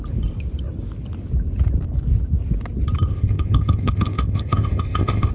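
Wind buffeting the microphone in a low, uneven rumble. From about two and a half seconds in, a faint rapid series of short high notes repeats several times a second.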